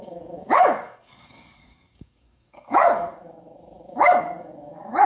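Small dog barking four times in sharp single barks, with a low growl held between the barks.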